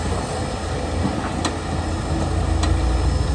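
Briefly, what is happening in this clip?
Heavy diesel engines of earthmoving machines running steadily: a Shantui crawler bulldozer pushing soil and a tipper dump truck with its bed raised, unloading.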